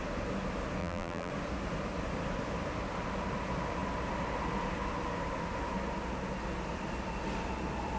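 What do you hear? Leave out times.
Sapporo Municipal Subway Tōhō Line train running at a steady speed through the tunnel, heard from inside the car: an even rumble from the rubber-tyred wheels with a faint steady whine over it.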